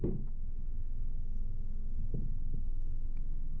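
A steady low rumble with a slight throb, with a few faint soft taps as gummy candies are dropped into a glass jar.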